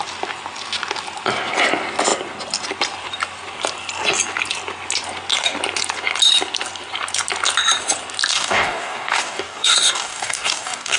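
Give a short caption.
Metal fork clinking and scraping against an enamel bowl in quick, irregular ticks as it scoops up mashed potatoes and liver.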